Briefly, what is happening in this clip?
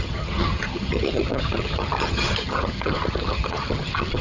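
Close-miked eating.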